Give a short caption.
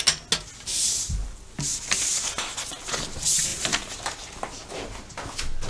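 Handling noises as people rise from armchairs and papers are gathered on a small table: scattered clicks and knocks and several bursts of paper and clothing rustle.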